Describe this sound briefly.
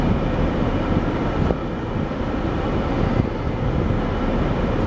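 Steady city traffic noise outside a large station.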